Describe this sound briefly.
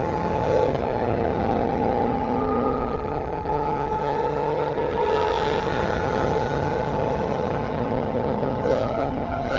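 Lamborghini Aventador SVJ's V12 through a Gintani aftermarket exhaust, heard from a following car.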